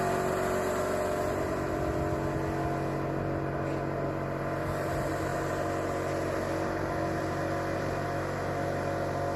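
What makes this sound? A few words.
spray gun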